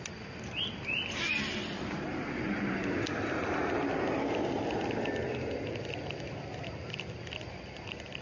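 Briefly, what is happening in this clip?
Outdoor roadside ambience: a road vehicle passes.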